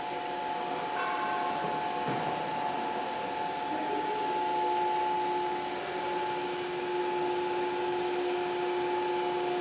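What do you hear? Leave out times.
ATC CNC wood router running with a steady whine made of several held tones.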